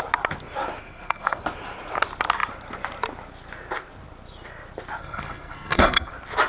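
Dog playing with a soccer ball: scattered clicks and scuffs, with one louder thump about five and a half seconds in.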